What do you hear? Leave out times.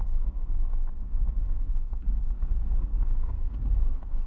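Vehicle driving slowly on a gravel road: a steady low rumble of engine and tyres throughout.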